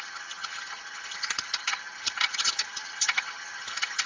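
Irregular small clicks and light metallic rattles of hands working the sheet-metal brackets of a projector's LCD and prism assembly, coming thickest from about a third of the way in.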